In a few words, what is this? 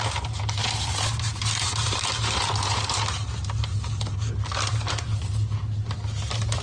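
contact paper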